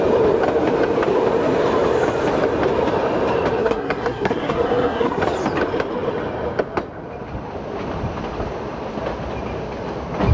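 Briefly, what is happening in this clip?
Puffing Billy narrow-gauge steam train passing close by.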